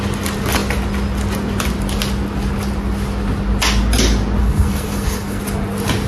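Scissors slitting packing tape on a cardboard box, and the box being handled: faint scrapes and small clicks, with two sharper knocks about three and a half seconds in.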